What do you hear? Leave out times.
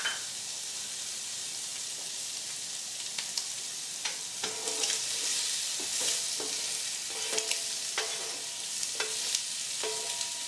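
Shrimp sizzling steadily as they fry in oil in a skillet.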